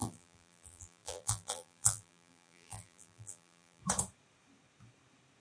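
Computer keyboard being typed on: scattered, irregular key clicks with short pauses between them, one a little louder about four seconds in.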